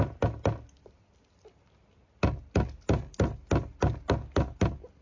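Metal meat mallet pounding slices of wild hog meat on a plastic cutting board, flattening them paper thin for schnitzel. A few quick blows about three a second, a pause of about a second and a half, then a run of about nine more blows at the same pace.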